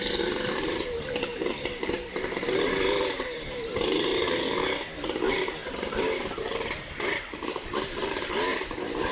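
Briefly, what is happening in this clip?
Rushing stream water.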